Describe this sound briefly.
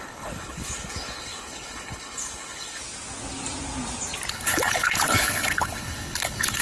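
Chickens clucking.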